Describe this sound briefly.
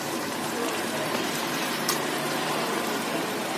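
Yogurt-based biryani masala simmering in a pressure cooker pan, a steady soft bubbling hiss.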